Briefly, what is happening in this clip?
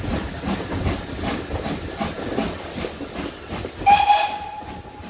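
GWR Castle-class steam locomotive Pendennis Castle working a train, heard from the carriages behind it: a steady exhaust and running noise with the clatter of the rail joints.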